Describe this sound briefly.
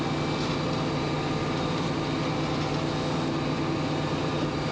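Circular sawmill running steadily between cuts, its power unit and 56-inch B. H. Payne circular blade spinning at an even pitch and level with no cut under way.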